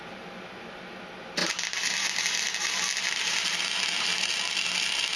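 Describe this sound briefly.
Wire-feed welder laying a weld bead on a steel mower pulley.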